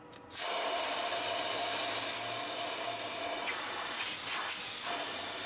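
Compressed air from a shop air line rushing through the heater core of a 2001 GMC truck, starting suddenly about half a second in and holding loud and steady with a faint whistle under it. This is a reverse-flow air blow-out meant to clear debris clogging the core.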